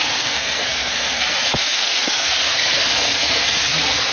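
Water streaming and dripping steadily from an earth overhang into a flooded hollow, an even splashing rush, with a short knock a little under two seconds in.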